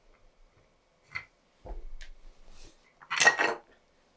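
A headlight projector's plastic reflector being worked loose from the LED module housing by hand. A few light clicks and a dull handling bump come first, then a short, loud clattering rattle of hard parts about three seconds in.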